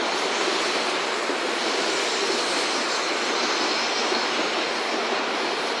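N700-series Shinkansen train rolling past on an overhead viaduct: an even rushing noise from the wheels and running gear, with no clicks or rhythm.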